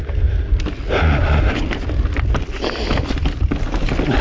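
Mountain bike riding down rough rock slabs: tyres rumbling over the rock, with frequent sharp knocks and rattles from the bike, louder from about a second in.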